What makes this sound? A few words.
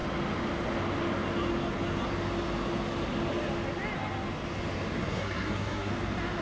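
traffic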